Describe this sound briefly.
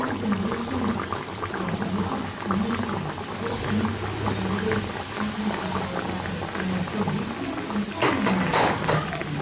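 Stuffed litti dough ball deep-frying in hot oil.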